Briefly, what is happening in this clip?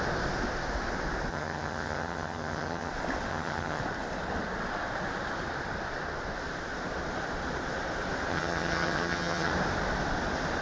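Sea waves breaking and washing up a sandy, rocky shore: a steady rush of surf that swells and eases as the waves come in.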